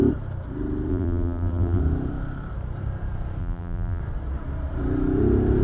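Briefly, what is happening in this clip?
Small motorcycle engine accelerating in three pulls.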